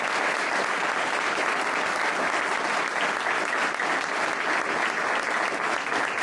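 Audience applauding: sustained, dense clapping that keeps going steadily.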